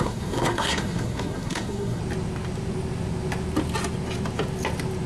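Scattered small metal clicks and taps of needle-nose pliers and a hand tool against a metal radio chassis as a heavily soldered lead is worked loose from its terminal, over a steady low hum.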